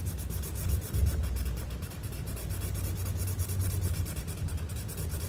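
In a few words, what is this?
marker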